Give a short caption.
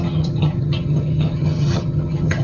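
Eating by hand: chewing, lip smacks and fingers working rice on a plate make short, scattered wet clicks. Under them runs a steady low hum that pulses evenly.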